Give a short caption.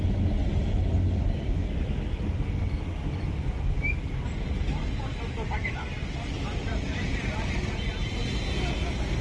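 Steady engine and road rumble of a moving ambulance, heard from inside its cabin, with the noise of passing city traffic.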